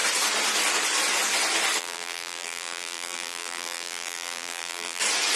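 Ice cubes rattling in a metal cocktail shaker shaken hard and fast: a loud, continuous rattle. It is the iced wet shake of an egg-white whisky sour, chilling the drink after a dry shake.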